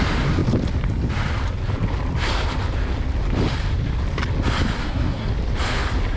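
Wind buffeting the microphone of a mountain bike rider on a downhill run, over tyre noise on the dirt trail, with a hiss that swells about once a second.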